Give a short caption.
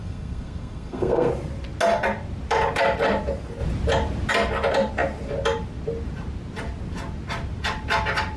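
Hand ratchet wrench clicking in quick runs as nuts are tightened on a gas-tank mounting bracket, with a few sharper metal knocks of the tool and bracket in between.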